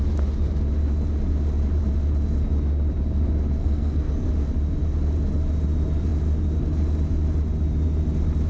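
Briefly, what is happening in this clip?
Sport-touring motorcycle cruising at a steady pace as heard from onboard, with a deep, steady engine drone and road and air noise over it.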